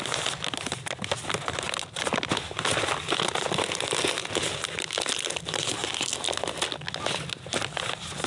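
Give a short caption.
Foil freeze-dried meal pouch crinkling and crackling steadily as it is handled and pulled open.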